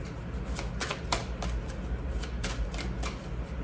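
A deck of tarot cards being shuffled by hand: a run of soft, irregular card clicks, about two or three a second.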